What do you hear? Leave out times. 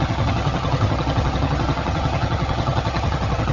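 Kumar-13 mini tractor's engine running steadily under load with a fast, even beat, as its rear-mounted rotavator tills wet, puddled paddy soil.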